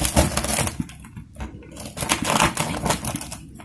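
Knife crunching through the hard chocolate puffed-rice base of a no-bake cake in two rough bursts, each about a second long.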